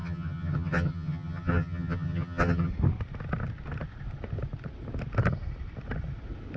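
Toyota Tacoma pickup driving slowly over a rutted dirt trail: a steady low rumble, with irregular knocks and rattles as it goes over bumps, and wind buffeting the microphone.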